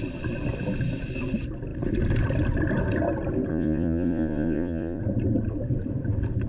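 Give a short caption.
Scuba diver breathing through a regulator underwater.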